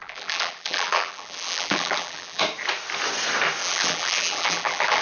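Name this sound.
handling noise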